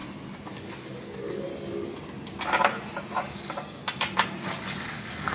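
Light clicks and rustles of hands handling plastic gaming-chair parts during assembly, sharpest about halfway through and again a second later.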